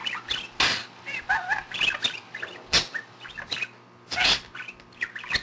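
Budgerigar chattering and warbling: a quick, continual run of chirps rising and falling in pitch, broken by a few sharp, louder calls.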